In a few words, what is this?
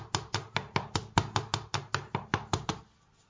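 cake pan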